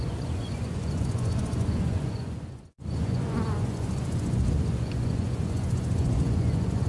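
Outdoor ambience of insects buzzing and trilling in a fast, steady pulse, over a low rumble, with a few faint short chirps. The sound drops out for an instant about two and a half seconds in.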